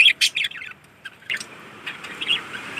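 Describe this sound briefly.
Small cage birds, zebra finches and budgerigars, chirping.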